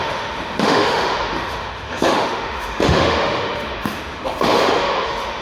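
Tennis ball being hit with rackets and bouncing on an indoor court during a rally. There are about five sharp pops, roughly a second or so apart, each with a long echo in the hall.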